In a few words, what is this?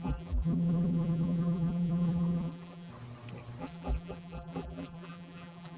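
cat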